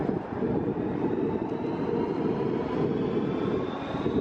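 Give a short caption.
Lastochka electric multiple-unit train moving slowly over a steady low rumble.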